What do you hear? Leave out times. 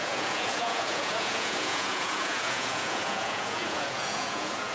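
Busy night-street ambience: motorbikes and a pickup-truck taxi passing close by on the road, with voices of people walking nearby.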